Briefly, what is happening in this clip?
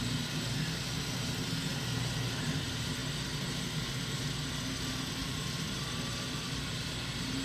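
Mini Kossel Pro delta 3D printer printing: its stepper motors and belt-driven carriages whir in shifting tones as the effector moves over the print, over a steady hiss.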